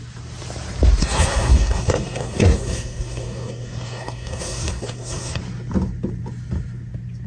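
Handling noise from a handheld camera being moved close around a porcelain toilet: rubbing and scraping with a few sharp knocks, the loudest about two seconds in, over a steady low hum.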